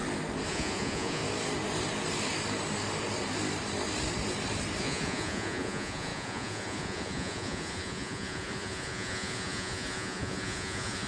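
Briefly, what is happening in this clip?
De Havilland Canada Dash 8-300 turboprop taxiing, its two Pratt & Whitney Canada PW123 engines and four-bladed propellers running at low taxi power.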